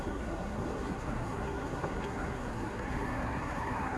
Recorded during first lockdown, in the field near the road (1km from the church was the limit authorized).
Zoom H6 capsule xy
Drizzle and mist.